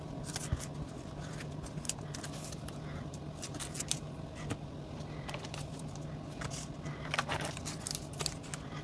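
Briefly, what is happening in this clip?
Pokémon trading cards being slid into plastic sleeves and foil booster packs laid out on a playmat: scattered soft rustles and crinkles with a few sharper ticks, over a steady low hum.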